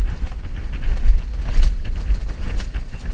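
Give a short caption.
A rail-guided bobsled (mountain coaster) running fast down its steel tube track: a continuous heavy rumble of the wheels with irregular rattles and clacks, and wind buffeting the microphone.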